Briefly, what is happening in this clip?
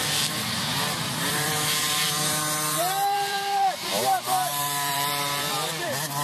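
Small youth dirt-bike engines running and revving, rising and falling in pitch, with people shouting at times.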